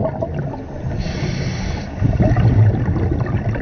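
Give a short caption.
Scuba diver breathing through a regulator underwater.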